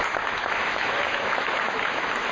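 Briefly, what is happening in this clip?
Audience applauding, a dense patter of many hands clapping that starts abruptly.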